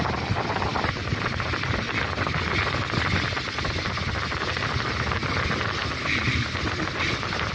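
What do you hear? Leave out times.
Steady rushing wind and low rumbling running noise of a moving vehicle, heard from on board.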